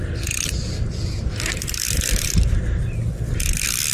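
Spinning reel being cranked in three spurts with whirring gears, reeling in a hooked fish: a short turn about half a second in, a longer one around two seconds, and another near the end.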